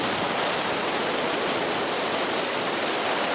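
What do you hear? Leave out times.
Steady rush of air over the microphone of a camera flying under a parachute canopy: loud, even wind noise with no breaks.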